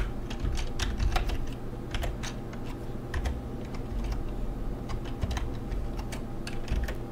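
Computer keyboard typing: a run of irregular, fairly quiet keystroke clicks as lines of code are entered.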